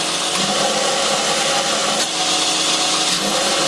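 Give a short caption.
Belt grinder with a 40-grit belt grinding the faces of flat pieces of 1095 and 15N20 steel clean of scale: a steady grinding hiss over the machine's hum.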